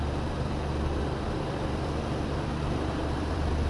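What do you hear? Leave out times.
Isuzu self-loader truck's diesel engine running as the truck drives, heard from inside the cab as a steady low drone with road noise.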